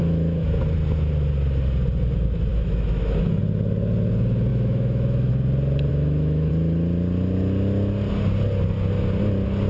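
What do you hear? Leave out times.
A 1986 Porsche 911's air-cooled flat-six engine pulling hard on an autocross run, its pitch rising and falling as the driver accelerates, brakes and shifts.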